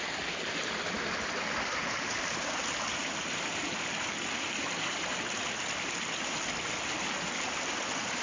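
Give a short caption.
Stream water rushing steadily.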